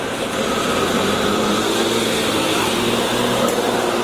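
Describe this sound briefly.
Cummins ISL9 diesel engine of a NovaBus LFS articulated city bus running as the bus pulls away down the street, a steady drone mixed with passing car traffic.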